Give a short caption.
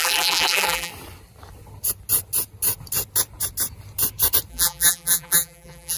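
Aerosol spray-paint can spraying gold paint: a long hiss.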